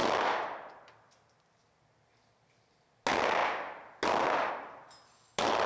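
Four pistol shots, the second and third in quick succession. Each is a sharp crack followed by about a second of echo off the hard walls of an indoor range.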